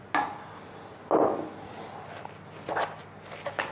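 A spatula knocking against a stainless steel mixing bowl while beaten egg whites are scraped in and folded into cake batter. There are four sharp knocks, the loudest about a second in.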